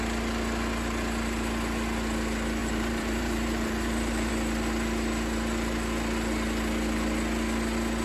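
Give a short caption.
Petrol engine of a Frontier OS27 portable band sawmill running steadily under a constant throttle, driving the band blade.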